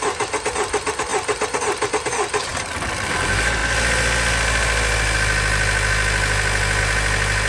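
2018 Honda Accord four-cylinder engine cranking on the starter for about three seconds, the long crank needed to build fuel pressure after new fuel injectors were fitted. It then fires up and settles into a steady, smooth idle.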